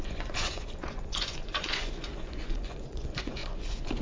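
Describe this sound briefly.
A person chewing and biting into an air-fried chicken drumstick, with crunches and many sharp clicks from the mouth and from meat pulled apart by hand.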